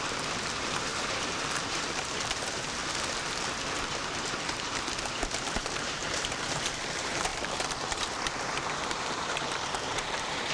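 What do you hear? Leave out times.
Heavy hail mixed with pouring rain pelting corrugated roofing sheets and the ground.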